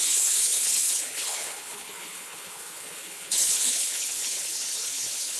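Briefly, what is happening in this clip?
Kitchen tap running water into a coffee maker's glass carafe at the sink, a steady rush that rises and falls in level a few times.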